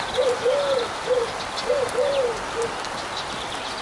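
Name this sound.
waterfall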